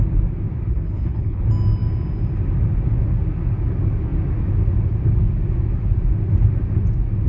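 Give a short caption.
Tyre road noise heard inside the cabin of a Hyundai Aura CNG fitted with Yokohama tyres, cruising at 80 km/h on a concrete highway: a steady low rumble.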